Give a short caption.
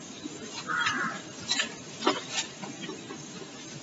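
Light metal clicks and taps as a chainsaw attachment's housing is worked onto an angle grinder's gear head by hand.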